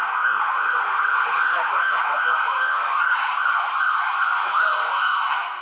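Emergency vehicle siren sounding loudly in a fast rising-and-falling yelp, about two sweeps a second, then fading away about five seconds in.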